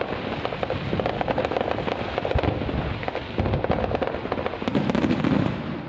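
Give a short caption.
Fireworks display: a dense, continuous barrage of bangs and crackling from shells bursting over the river.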